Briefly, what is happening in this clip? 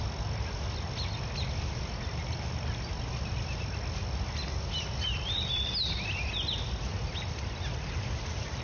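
Outdoor nature ambience.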